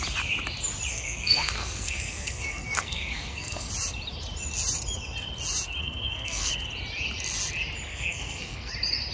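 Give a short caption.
Birds singing and chirping, many short calls overlapping at a low level, over a faint low rumble.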